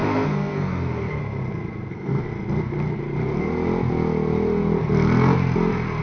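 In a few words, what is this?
motorcycle engine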